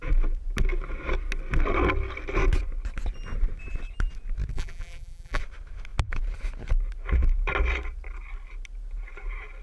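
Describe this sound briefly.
Handling noise from a camera on a pole being pushed through reeds into lake water: a deep rumble with many knocks, scrapes and splashing water.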